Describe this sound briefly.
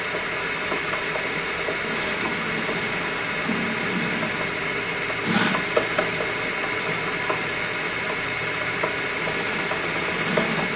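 Metal-turning lathe running with a steady gear whine while a cutter forms a 60-degree valve-seat chamfer on a small high-tensile steel valve, with a few brief rasping bursts as the tool cuts.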